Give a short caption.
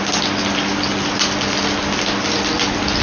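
Small whole onions frying in oil in a non-stick pan: scattered faint crackles and pops at irregular intervals, over a steady low hum.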